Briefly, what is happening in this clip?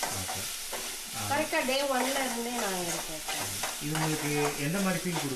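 Food frying and sizzling in a pan while it is stirred, a steady hiss throughout, with a singing voice holding long, wavering notes over it.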